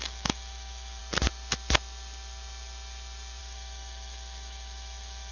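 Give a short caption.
Steady low electrical mains hum with a faint hiss, with no other sound of the scene coming through.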